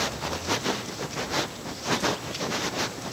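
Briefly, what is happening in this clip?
Bare feet stepping through dry, matted grass and loose dirt: a string of irregular soft rustles and crackles.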